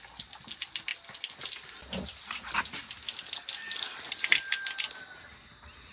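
Water running from a tap at the base of a cement water tank and splashing on the ground as a woman washes her hands and face, with irregular splashes and drips that thin out near the end.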